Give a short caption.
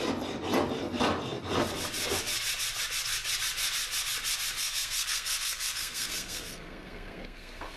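Hand-shaping a wooden axe handle.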